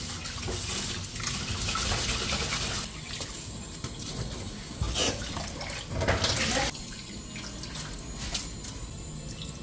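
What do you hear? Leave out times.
A kitchen tap runs into an aluminium pot while rice is rinsed by hand.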